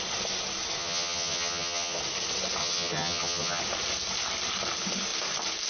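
Thin chicken gravy simmering with a steady bubbling hiss while ground coconut paste is tipped in and stirred with a steel ladle, with a few light ladle knocks against the pot, the clearest about three seconds in.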